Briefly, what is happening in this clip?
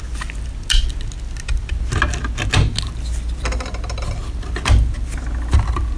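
Rusty tin-plate toy boat being taken apart with fingers and needle-nose pliers: irregular sharp metallic clicks and snaps as tin tabs and parts are pried and bent, with scraping of the rusty sheet metal.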